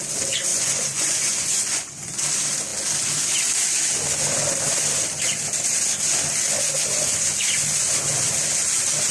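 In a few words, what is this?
budgie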